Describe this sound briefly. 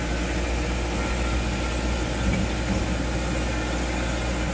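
Car driving along a wet road, its engine and tyres making a steady low rumble.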